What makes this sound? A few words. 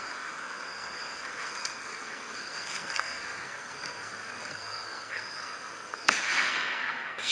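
rifle shot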